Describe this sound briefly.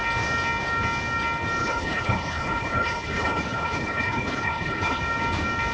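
Western-Cullen-Hayes mechanical grade-crossing bell ringing steadily, with several high ringing tones, over a long freight train of autorack and stack cars rolling slowly uphill through the crossing. The wheels tick over the rail joints above a low rumble.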